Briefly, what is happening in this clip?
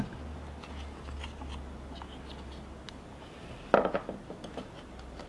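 Hand carving of a wooden skull: a blade scraping and clicking against the wood.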